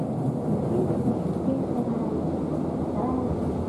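Streetcar running, heard from inside the car: a steady low rumble of its motors and of its wheels on the rails.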